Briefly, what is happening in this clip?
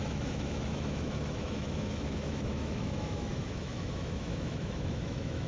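Motorcycle engine running under way with wind rushing past.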